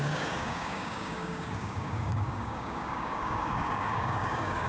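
Steady rushing noise of passing road traffic, swelling as a vehicle goes by about four seconds in, with some wind on the microphone.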